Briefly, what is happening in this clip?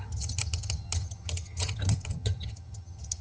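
Dry leaves crackling and crunching in a dense run of small, irregular snaps.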